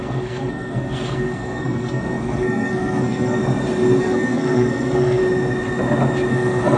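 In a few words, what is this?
train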